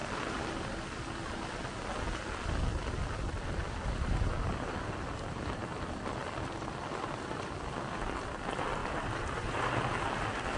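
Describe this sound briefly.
Heavy rain falling steadily, a dense even hiss.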